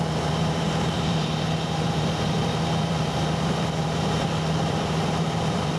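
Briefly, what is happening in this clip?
Steady drone of a light aircraft's piston engine and propeller, heard from inside the cabin, with an even low hum and no change in pitch.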